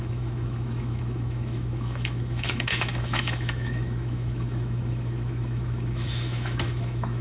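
Steady low room hum, with a quick cluster of sharp clicks about three seconds in and a brief soft rustle near the end.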